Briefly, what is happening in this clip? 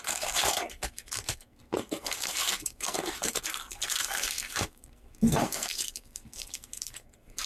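Plastic trading-card pack wrappers crinkling and rustling as packs are handled and pulled from the box, in irregular crackling bursts.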